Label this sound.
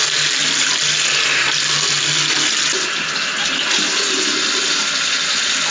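water tap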